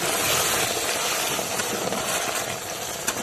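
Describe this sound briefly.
Water poured into a hot iron kadai of fried chicken, hissing and sizzling as it hits the oil and turns to steam, while a ladle stirs the curry.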